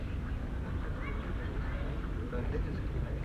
workum, het zool: marina, berth e - the city, the country & me: marina berth
the city, the country & me: august 4, 2012
Workum, The Netherlands, 4 August 2012